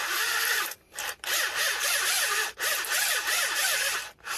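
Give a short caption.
Power drill with a hole cutter boring through 5160 spring steel under cutting fluid.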